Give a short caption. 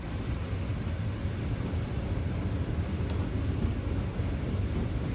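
Airliner on its landing rollout, heard from the cockpit: a steady low rumble of the wheels on the runway and the engines.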